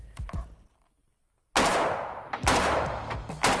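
Three rifle shots fired in quick succession, about a second apart, from a Browning BAR MK3 gas-operated semi-automatic rifle in .308 Winchester. Each shot is a sharp report with a short echoing tail.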